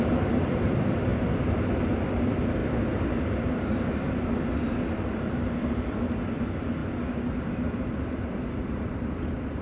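A four-car Tait 'Red Rattler' electric suburban train running away along the track, its steady hum with a low tone fading gradually as it goes. There are a few faint ticks.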